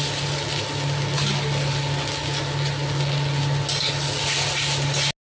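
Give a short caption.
Ivy gourd frying in oil in a steel wok, sizzling steadily, while a metal spatula scrapes and knocks against the pan several times.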